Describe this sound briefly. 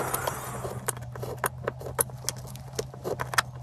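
Craft knife trimming glued paper from the edges of a small wooden block.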